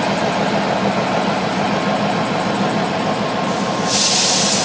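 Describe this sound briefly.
Diesel switching locomotive's engine running with a steady drone as it pulls away slowly.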